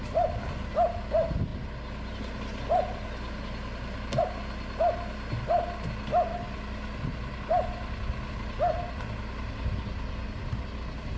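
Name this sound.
dog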